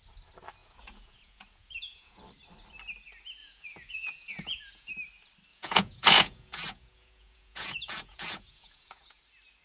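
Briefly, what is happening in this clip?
Small birds chirping and calling throughout over a steady high hiss.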